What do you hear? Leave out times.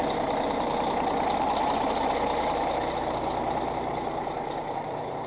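Caterpillar C15 inline-six diesel in a Kenworth T600 idling steadily while still cold, just after a cold start at 14 degrees.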